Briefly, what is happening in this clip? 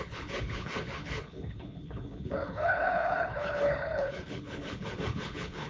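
A spoon stirring in a small metal saucepan, scraping round the pan in quick, even strokes.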